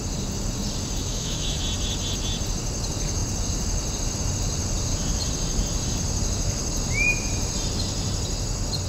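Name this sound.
insects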